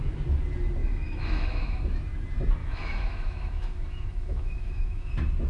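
Interior ambience of a Tobu 10000 series electric train car standing at a station platform: a steady low rumble from the car's equipment, with a few faint softer sounds on top.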